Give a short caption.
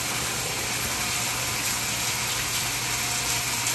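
Steady hiss of water running from a garden hose over a wet dog's coat and splashing on the concrete floor, with a low steady hum underneath.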